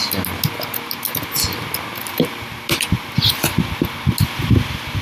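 Scattered, irregular clicks of computer keys, a dozen or so quick taps over a few seconds.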